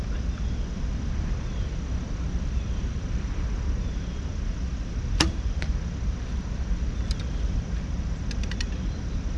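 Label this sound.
compound bow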